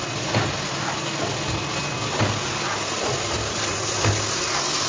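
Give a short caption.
Paper food-tray forming machine running, pressing PE-coated paper into trays.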